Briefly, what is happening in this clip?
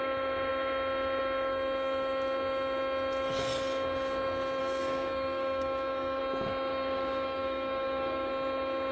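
Shortwave financial-trading data signal on 16.070 MHz received in AM on a Yaesu FTdx10 transceiver: a steady chord of many fixed tones over a faint hiss, unchanging throughout.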